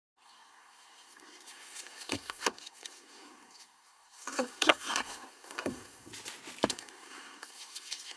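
Handling noise from wiring and plastic trim being worked under the dashboard: rustling with a string of sharp clicks and knocks, the loudest about four and a half and six and a half seconds in, over a faint steady hum.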